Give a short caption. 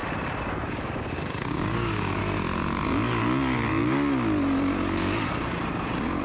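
KTM 350 XC-F's single-cylinder four-stroke dirt bike engine being ridden hard, its pitch rising and falling again and again as the throttle is opened and closed.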